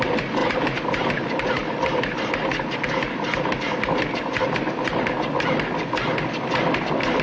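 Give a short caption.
A homemade gold detector machine running.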